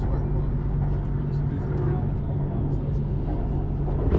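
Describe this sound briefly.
Electric metro train running on an elevated track, heard from inside the car: a steady low drone with a faint motor whine that slides in pitch.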